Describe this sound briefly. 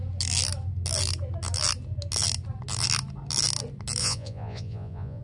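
Front drag knob of a Shimano Spheros SW 6000PG spinning reel being unscrewed by hand.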